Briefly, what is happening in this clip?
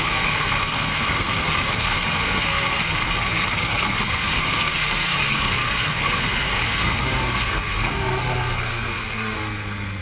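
Formula 3 single-seater engine heard from the cockpit over wind noise at speed.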